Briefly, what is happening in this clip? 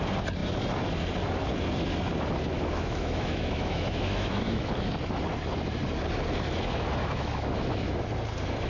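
KTM 390 Adventure's single-cylinder engine running steadily at low trail speed, with tyres crunching over loose rock. Wind buffets the microphone.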